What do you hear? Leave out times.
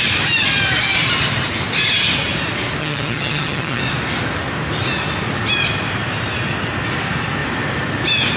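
Short, high chirping animal calls, coming in clusters several times over, above a steady low outdoor background noise.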